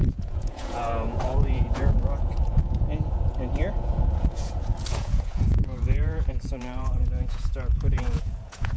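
Indistinct talking, with a steady low rumble and scattered knocks underneath.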